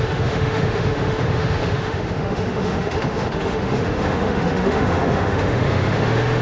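Rail speeder car's small engine running steadily as the car travels along the track, a dense unbroken rumble.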